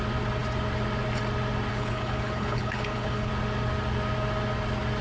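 Steady background hum of a quiet workroom, with a single light click about three seconds in as the small metal reel parts are handled.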